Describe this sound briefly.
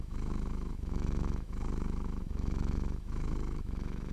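Domestic cat purring: a steady low purr that pulses evenly with each breath in and out.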